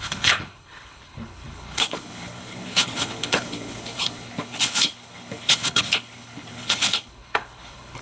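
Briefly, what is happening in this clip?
A knife cutting an apple on a wooden cutting board, with sharp knocks of the blade and utensils on the board.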